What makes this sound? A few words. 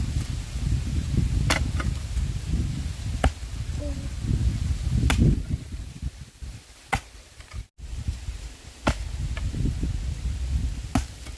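chopping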